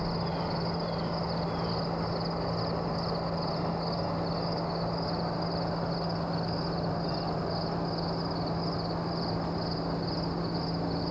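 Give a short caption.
Outdoor ambience: a steady, rapidly pulsing high-pitched insect chorus, with a few short runs of falling bird chirps and a low steady hum underneath.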